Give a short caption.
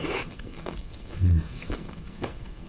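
A man biting into a ripe nectarine and chewing it, with wet bites and a run of short mouth clicks.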